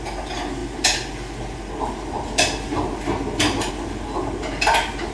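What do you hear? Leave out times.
Kitchen clatter: dishes, pots and utensils clinking and knocking at irregular intervals over a steady low hum.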